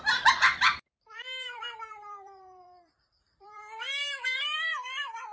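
A domestic cat yowling in two long drawn-out calls, the first falling in pitch, the second wavering up and down. Before them, a noisy clattering burst with clicks cuts off about a second in.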